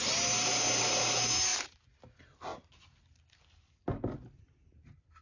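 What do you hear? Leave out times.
Cordless drill boring countersunk holes in a plywood cross brace with a countersink bit.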